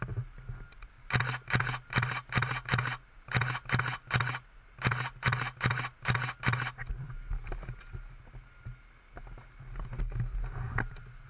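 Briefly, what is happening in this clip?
Fire engine backing up.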